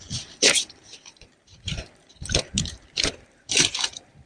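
Rustling and crunching handling noises with a few sharp clicks, loudest about three seconds in, dying away near the end, as a landed carp is held and handled by hand.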